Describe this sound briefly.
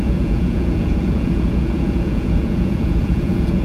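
Cabin noise inside a Boeing 737 jet airliner rolling along the runway: the steady sound of the jet engines over a deep rumble from the wheels and airframe.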